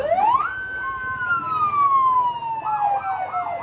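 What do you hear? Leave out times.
Fire truck siren wailing.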